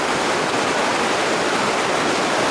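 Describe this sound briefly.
Shallow rocky stream running below, a steady, even rush of water.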